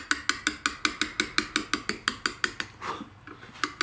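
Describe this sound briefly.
A hand chisel cutting letters into Welsh slate.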